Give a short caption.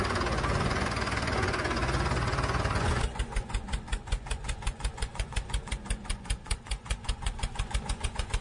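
Small mini tractor engines running.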